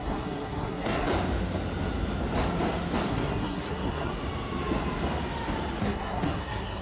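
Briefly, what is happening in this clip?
R211A subway train pulling into the station and slowing to a stop: a steady rumble of wheels on rail, a few sharp clacks, and a whine that falls in pitch as it brakes.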